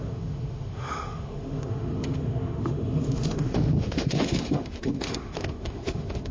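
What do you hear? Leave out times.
Scattered knocks, taps and rattles from a just-landed bass and fishing gear being handled on the floor of a small jon boat.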